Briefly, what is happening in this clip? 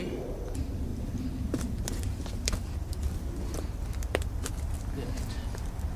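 Footsteps and rustles on a wood-chip garden path, with scattered small clicks and crackles over a steady low rumble.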